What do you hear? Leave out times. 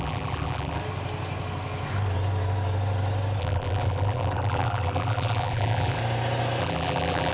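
Scania 164L 480's V8 diesel engine heard from inside the cab while driving, a steady low engine note.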